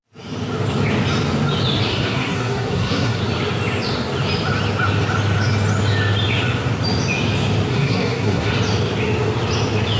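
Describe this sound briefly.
Many songbirds chirping and calling at once in a dense chorus over a steady low hum.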